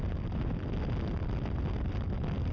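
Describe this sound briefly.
Heavy wind buffeting on a vehicle-mounted camera's microphone, mixed with the running engine of a Can-Am at road speed. The noise holds steady and loud.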